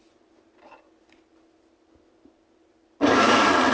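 Countertop blender switched on about three seconds in after a near-quiet stretch, its motor starting abruptly and running loud and steady as it blends fruit and juice with the lid held down.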